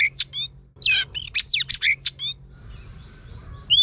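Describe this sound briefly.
Female oriental magpie-robin singing.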